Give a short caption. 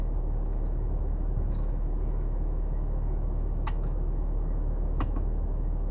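Scattered soft clicks of the BMW iDrive controls being worked as the menus are stepped through.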